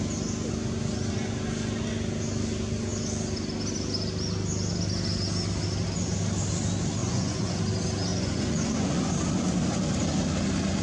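Steady hum of a motor engine running, growing louder toward the end, with short high chirps repeating about once a second.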